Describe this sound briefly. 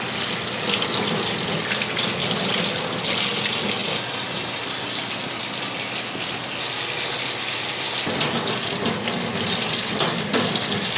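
Tap water running into a stainless steel sink and splashing over raw chicken pieces as they are rinsed by hand under the stream.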